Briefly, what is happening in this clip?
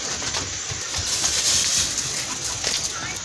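A few faint, irregular knocks of a mare's hooves on dry ground as she trots away.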